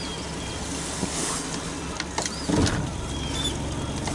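Bow-mounted electric trolling motor running with a steady low hum as the boat creeps along. A single louder knock comes about two-thirds of the way through.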